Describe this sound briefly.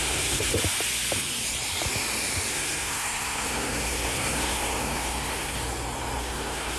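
Handheld hair dryer running steadily, blowing on a section of hair held on a round brush to heat the roots: an even rush of air over a low motor hum.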